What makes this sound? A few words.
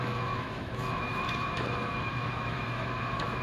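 machinery hum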